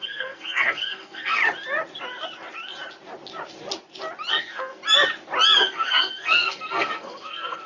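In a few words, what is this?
puppy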